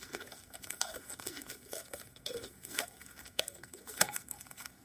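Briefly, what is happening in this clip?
Plastic slime container opened and handled by hand.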